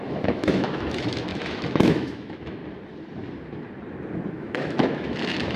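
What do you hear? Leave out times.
Fireworks and firecrackers going off in a continuous, irregular string of bangs and crackles.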